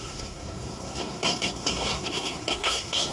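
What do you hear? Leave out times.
Metal spatula scraping and clanking against a large wok as char koay teow is stir-fried, with a faint sizzle underneath.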